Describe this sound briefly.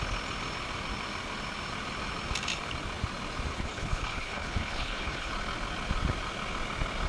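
Diesel engine of an Iveco military lorry running steadily at low speed as it creeps forward.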